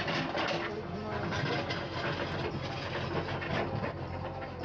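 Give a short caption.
A JCB 3DX backhoe loader's diesel engine runs steadily under load as the backhoe digs and loads soil. Occasional sharp knocks come from the bucket and the dirt.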